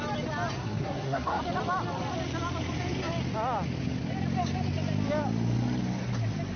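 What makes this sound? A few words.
traffic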